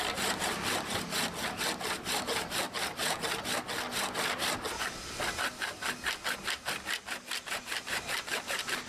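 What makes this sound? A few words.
handsaw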